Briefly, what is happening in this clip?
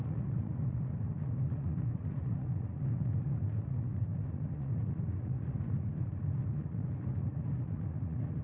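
A car driving steadily along a road: a continuous low engine and tyre drone that holds an even level throughout.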